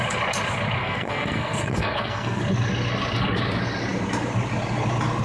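Backhoe's diesel engine running steadily, a constant low hum, with a few short sharp knocks over it.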